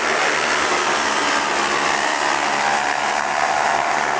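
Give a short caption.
Engines of single-seat racing buggies on a dirt track, rising and falling in pitch as they rev up and ease off through the corners. More than one car is running.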